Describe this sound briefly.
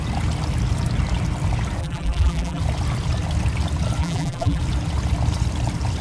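Steady rushing noise, heaviest in the low end, with a faint steady hum.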